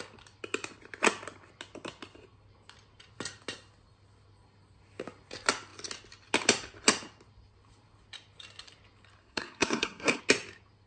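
Plastic puzzle-game pieces clicking and tapping as road tiles are picked up and fitted onto a plastic game board. Sharp clicks come in small clusters, near the start, around three and a half seconds, around six to seven seconds and around ten seconds, with quiet gaps between.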